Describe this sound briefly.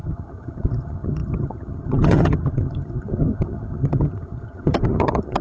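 Muffled underwater sound from a camera just below the surface: sloshing, gurgling water broken by several loud rushes of bubbles.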